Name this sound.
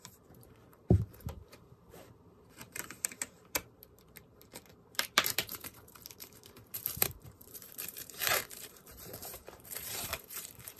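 shrink wrap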